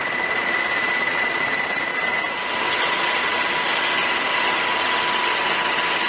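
Boat engine running steadily with the rush of water and wind, an even noise carrying a faint high whine that drops in pitch about two and a half seconds in.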